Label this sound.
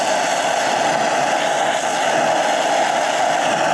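brazing torch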